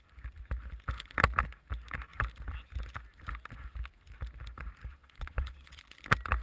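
Snowmobile in deep powder, heard through a camera microphone being hit by snow spray and wind: a low rumble broken by irregular knocks and rushes, loudest about a second in and again about six seconds in.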